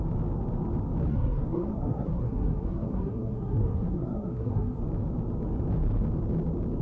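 Steady, loud low rumble of tyre and engine noise inside a car's cabin cruising at highway speed, heard through a dashcam's microphone.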